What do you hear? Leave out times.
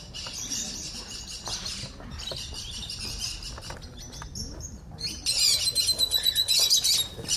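Small birds chirping and twittering.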